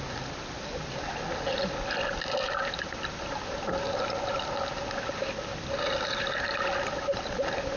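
Water sloshing and splashing heard through a camera held underwater, with a faint steady hum and a single knock about three and a half seconds in.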